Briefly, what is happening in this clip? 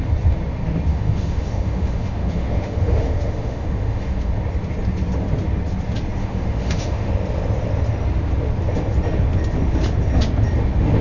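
Express passenger train running at speed, heard from inside the coach.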